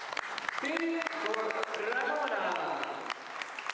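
Audience applauding, many scattered claps, with a voice speaking over the clapping from about a second in until past three seconds.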